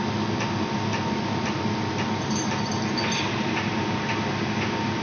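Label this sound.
ticking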